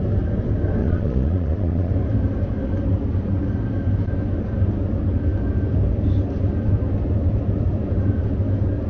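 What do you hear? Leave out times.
Steady low rumble of a bakery's gas-fired bread oven running without a break.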